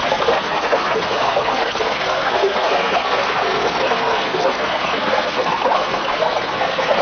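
Steady trickling and bubbling of aquarium water, a dense patter of tiny bubbles with no change in level.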